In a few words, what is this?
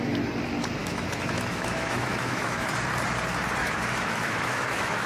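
street noise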